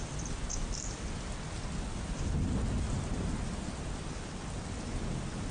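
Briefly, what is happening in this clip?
Rain with thunder: a steady hiss over a low rumble.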